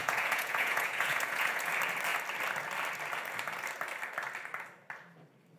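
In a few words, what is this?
applause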